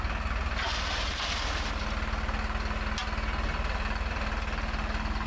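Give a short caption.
Sand tipper truck's engine running steadily while its bed tips the load of sand.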